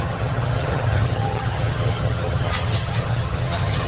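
Bangladesh Railway diesel locomotive 2909 approaching, its engine a steady low drone over city noise. From about two-thirds of the way in, a run of short high clicks begins as the train draws nearer.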